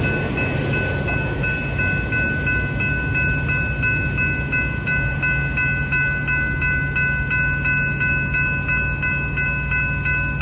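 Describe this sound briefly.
Railroad grade-crossing warning bell ringing in rapid, even strikes.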